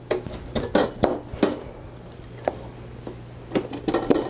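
Metal greenhouse frame bars clinking and knocking together as they are handled and fitted into the connector brackets, in a series of irregular sharp clinks.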